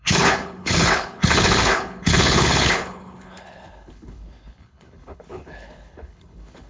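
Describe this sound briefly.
Pneumatic impact wrench hammering in four short bursts on a stuck nut at a truck's rear wheel hub, without breaking it loose. Before the bursts there are lighter clinks and knocks of the tool and socket.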